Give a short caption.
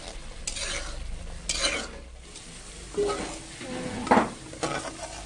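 Metal spatula scraping and stirring egg halwa frying in ghee in a metal karahi, with a low sizzle underneath.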